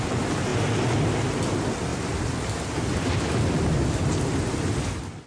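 Loud, steady rushing noise with a deep rumble underneath, like heavy rain with thunder, fading out in the last second.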